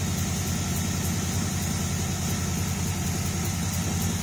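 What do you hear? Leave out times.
1969 Chevrolet Corvette's V8 engine running steadily at idle.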